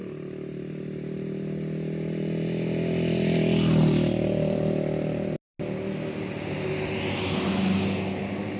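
Motor vehicle engines running close by. One vehicle passes about three and a half seconds in and a second about seven and a half seconds in, each swelling and then fading. The sound cuts out for a moment just before six seconds.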